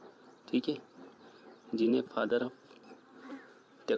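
Mostly quiet room with two short stretches of the teacher's voice, one brief near a second in and a longer one around two seconds in, that the transcript did not catch.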